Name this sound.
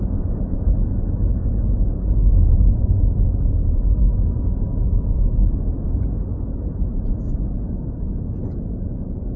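car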